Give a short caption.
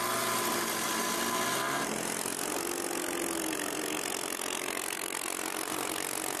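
Chevrolet Niva's engine revving up and down as it ploughs through deep snow. Its spinning wheels throw snow with a dense hiss under the engine note.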